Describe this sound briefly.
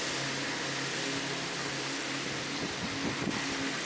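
Steady low mechanical hum of a running motor.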